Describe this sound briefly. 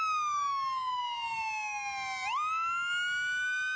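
Fire truck siren wailing.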